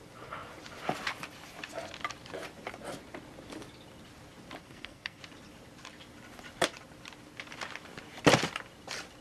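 A paper-wrapped box being lifted out of a cardboard shipping carton and turned over in the hands: scattered light rustles, taps and scrapes of paper and cardboard. There is a sharp tick about six and a half seconds in and a louder rustle about eight and a half seconds in.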